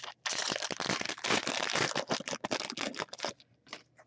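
Foil trading-card pack wrapper crinkling as it is torn open: a dense crackling for about three seconds, then a few light rustles and ticks of cards being handled.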